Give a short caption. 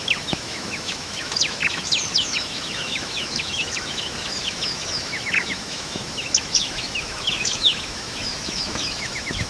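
Bush ambience of many wild birds chirping and calling over a steady high-pitched buzz.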